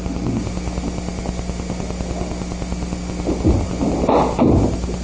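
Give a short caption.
A martial artist's feet striking and landing on a wooden floor during a leaping form: a soft thud.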